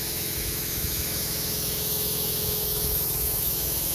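Sandblasting: a steady hiss of compressed air and abrasive from a pressure sandblaster's nozzle stripping a steel car frame, over a low steady hum. The hiss cuts off abruptly at the end.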